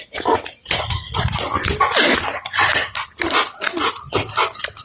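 Quick, irregular crunching steps of a person in flip-flops walking fast on a dirt road, mixed with rubbing and knocking noises from the hand-held phone.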